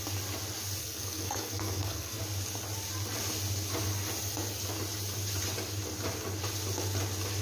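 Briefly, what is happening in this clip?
A spoon stirring a masala of fried onion, tomato and spice powders in oil in a kadai, with sizzling and occasional clinks against the pan, over a steady low hum.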